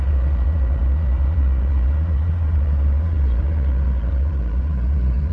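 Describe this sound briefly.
Vibratory road roller's diesel engine running steadily with a strong deep hum as it compacts the road.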